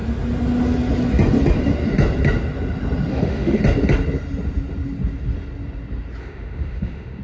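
JR East 205 series electric commuter train running out past the platform: its wheels clack over the rail joints in pairs as the last cars go by, over a steady hum. The sound fades from about four and a half seconds in as the train draws away.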